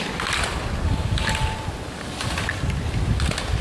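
Slalom gate poles knocked aside by a passing ski racer: a series of irregular sharp clacks, over a low rumble of wind on the microphone.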